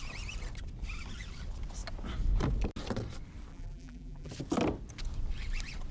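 Spinning reel being cranked against a hooked fish, with handling knocks on the rod and kayak and wind rumbling on the microphone; a brief pitched whine about four and a half seconds in.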